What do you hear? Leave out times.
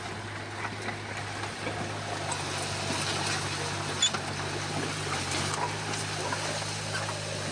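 Heavy-equipment diesel engine running steadily with a constant low drone, with scattered small crackles and clicks over it.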